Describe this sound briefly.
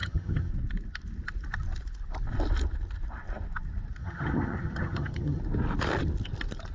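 Underwater sound during a freedive for crayfish.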